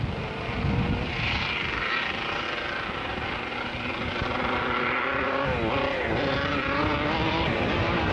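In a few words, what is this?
ATV engine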